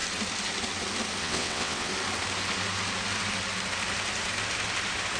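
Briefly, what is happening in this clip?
A model electric train running along its track: a steady rattling hiss of wheels on the rails over a low hum, growing louder as the locomotive comes closer.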